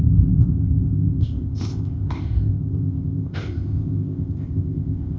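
Steady low rumble of room noise, with a few short rustling noises about one and a half to four seconds in.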